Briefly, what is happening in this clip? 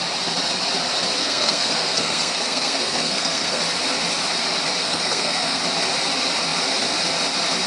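Band sawmill blade cutting lengthwise through a large log.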